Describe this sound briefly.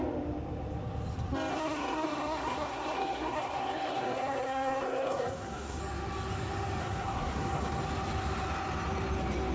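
Freight locomotive horn sounding the grade-crossing signal on a loaded CSX coal train.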